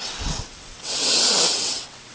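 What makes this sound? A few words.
breathing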